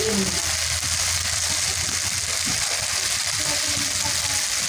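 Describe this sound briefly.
Vegetable pieces sizzling in hot oil in a steaming metal kadai as they are stirred with a spatula.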